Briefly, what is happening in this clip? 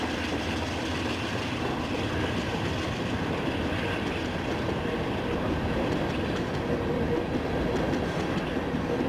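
BNSF GE Dash-9 diesel locomotives rumble closer and sound their horn for a grade crossing.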